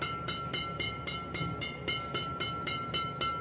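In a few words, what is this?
badminton racket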